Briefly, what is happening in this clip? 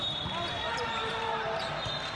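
Echoing hubbub of an indoor volleyball match in a large hall: many players' and spectators' voices, with sharp thuds of the ball being struck.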